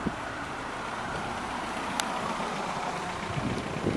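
Steady tyre hiss of a car going by on the wet street, with one sharp click about two seconds in.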